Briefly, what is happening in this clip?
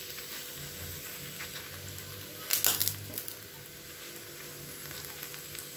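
A paratha frying on a hot tawa, sizzling faintly as oil is brushed over it with a basting brush, with a few light taps and dabs of the brush.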